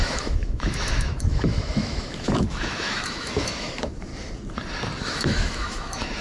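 Water slapping and sloshing against a kayak's hull at sea, with irregular small knocks and splashes and wind on the microphone.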